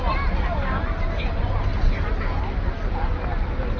Sun Yat-Sen Memorial Hall, Taipei - in the square
台北市信義區仁愛路4段505號國父紀念館西側門廣場停車場, 4 November 2012, 16:14